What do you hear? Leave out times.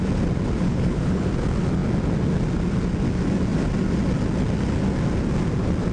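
2005 Kawasaki ZX12R's inline-four engine running steadily at cruising speed, with wind rush over the microphone.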